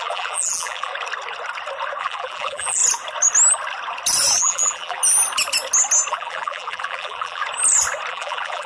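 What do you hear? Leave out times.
Orange-headed thrush singing over a steady sound of running water.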